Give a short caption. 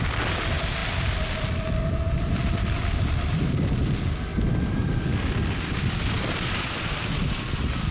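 Electric mountainboard's belt-driven brushless motors whining, the pitch gliding slowly upward as the board gathers speed.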